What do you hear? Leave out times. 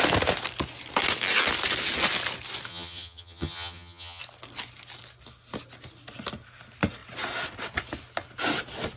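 Plastic shrink-wrap torn and peeled off a cardboard product box, crinkling and rustling in irregular bursts with sharp crackles.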